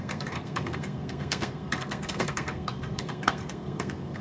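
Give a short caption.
Typing on a computer keyboard: a run of irregular key clicks at an ordinary typing pace.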